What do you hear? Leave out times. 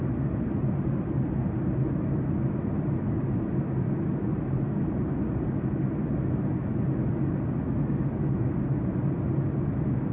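Steady cabin drone of a Boeing 737-900ER in flight, heard from a window seat beside the engine: the CFM56-7B turbofan and the rushing airflow make an even, low rumble that does not change.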